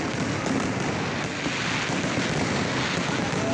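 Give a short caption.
Fireworks display: aerial shells bursting and crackling overhead, a dense continuous crackle dotted with many sharp cracks and bangs at irregular intervals.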